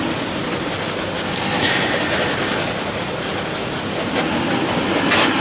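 Derwent Inktense pencil shading on paper: a faint, steady scratching of pencil lead rubbed back and forth.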